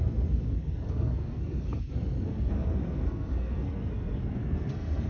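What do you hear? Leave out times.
Steady low rumble from a huge explosion, lingering after the blast. A few faint clicks sound over it.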